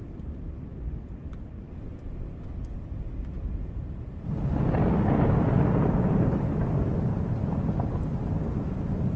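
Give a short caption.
Thunderstorm: rain falling steadily under a continuous low roll of thunder.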